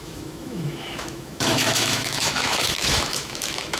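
Plastic wrapper of a Snickers bar crinkling and rustling for about two seconds as the bar is stuffed into a pocket.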